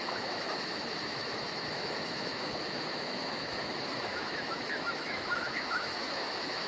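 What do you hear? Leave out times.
A steady chorus of insects.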